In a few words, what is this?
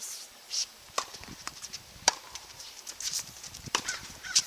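tennis ball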